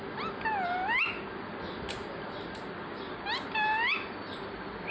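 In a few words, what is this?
parrot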